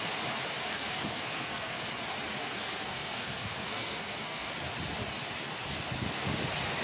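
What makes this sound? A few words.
rain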